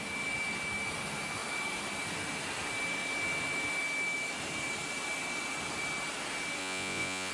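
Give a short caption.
Bhagwansons CG-100 centerless grinder running.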